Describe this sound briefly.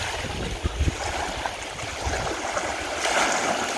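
Wind gusting on the microphone.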